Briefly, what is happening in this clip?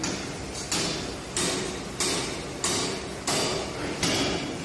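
Pneumatic forging hammer striking a red-hot steel blank.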